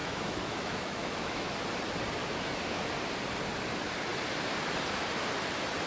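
Sea surf breaking and washing up a sandy beach, a steady, even rush of waves.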